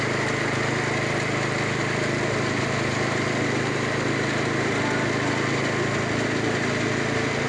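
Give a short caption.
Small petrol engine running steadily at constant speed, driving the rollers of a sugarcane juice press.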